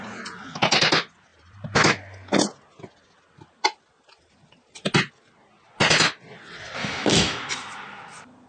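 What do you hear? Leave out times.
Sporadic knocks, taps and clicks as a plywood chair backrest and its steel flat-bar frame are handled and fitted together, with quiet gaps between them.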